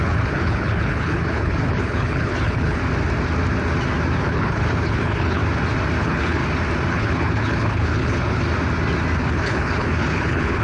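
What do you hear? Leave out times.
Steady low rumble of outdoor background noise at an even level, with no clear calls from the rooster.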